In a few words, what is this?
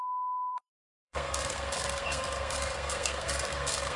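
film projector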